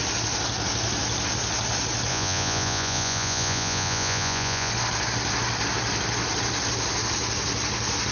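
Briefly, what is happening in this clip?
Motorized corn sheller running steadily under its small diesel engine: the steady engine drone with a dense rattling rush of corn going through the threshing drum and stripped cobs spilling out.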